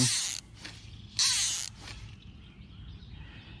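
Fly reel's click-and-pawl ratchet buzzing in two short bursts, about a second apart, as fly line is pulled off the reel.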